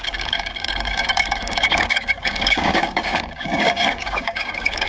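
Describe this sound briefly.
Small off-road vehicle driving fast over dirt, its fat tyre and frame heard up close with a steady high whine over the rush of tyre and wind noise.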